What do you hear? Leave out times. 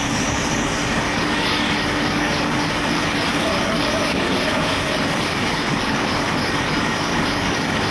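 Steam-powered circular sawmill running and sawing a log.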